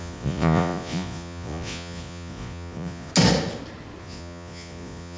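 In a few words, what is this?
dartboard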